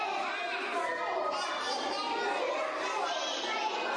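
Many schoolchildren talking and calling out at once, their voices overlapping into a continuous excited chatter.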